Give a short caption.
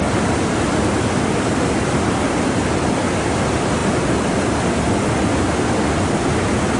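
Water pouring over a weir.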